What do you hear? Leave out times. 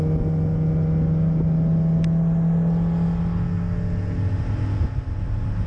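A flat boat's outboard motor running at speed.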